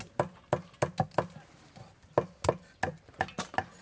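Two cleavers chopping prawns on a thick wooden chopping block: a quick, irregular run of sharp chops, with a short pause about one and a half seconds in.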